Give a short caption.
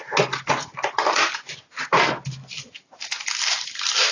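Upper Deck SPx hockey card box and its foil card packs being torn open and handled, with crinkling wrappers, paper tearing and cards shuffled in irregular short bursts.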